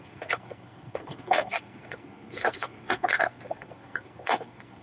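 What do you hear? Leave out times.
Rummaging through makeup in search of an eyeshadow: irregular clicks, clatters and rustles of small plastic compacts and cases being picked up and moved.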